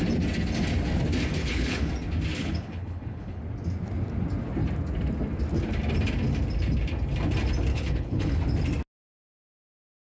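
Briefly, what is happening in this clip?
Inside a tram.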